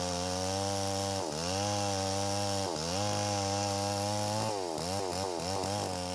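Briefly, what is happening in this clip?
Stihl MS 381 two-stroke chainsaw running at full throttle, ripping lengthwise through a large red meranti log.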